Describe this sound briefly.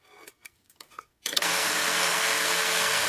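A few faint handling clicks.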